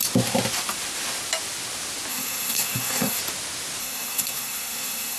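Large quilting scissors snipping the stitches of a seam in a quilt binding strip, unpicking it: a few scattered sharp snips and clicks, the loudest near the start and about two and a half seconds in.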